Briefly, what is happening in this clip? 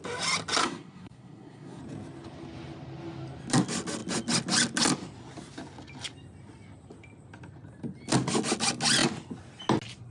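Cordless drill driving screws through small steel hinge plates into a pine frame, in four short bursts of sharp clicks and knocks of metal and wood.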